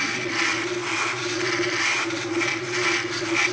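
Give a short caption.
A steady, machine-like whirring drone with a low hum and a higher whine running under it.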